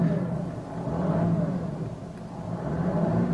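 2012 Mercedes E350 Bluetec's 3.0-litre V6 turbodiesel heard from inside the closed cabin, revved twice while parked, its faint note rising and falling each time. The diesel sound is very slight, well muffled from the cabin.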